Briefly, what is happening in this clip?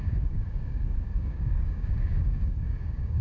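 Wind buffeting the camera's microphone.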